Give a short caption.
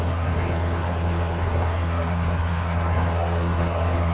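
De Havilland Dash 8 Q400 turboprop in cruise, heard from inside the cockpit.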